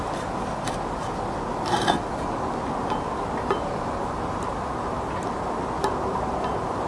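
Worn-out rear wheel ball bearing turned slowly by hand, giving scattered sharp clicks and one short louder burst about one and a half seconds in: the bearing is dead.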